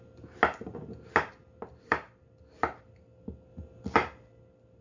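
Kitchen knife cutting squash into thick pieces on a wooden cutting board: about seven sharp chops, roughly one every three-quarters of a second, as the blade goes through and knocks the board.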